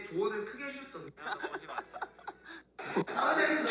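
People talking and chuckling, with a burst of laughter near the end.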